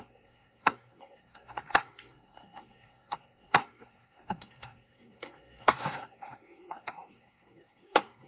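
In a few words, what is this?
screwdriver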